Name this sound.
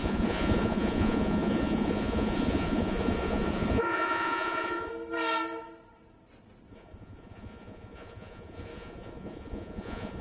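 diesel locomotive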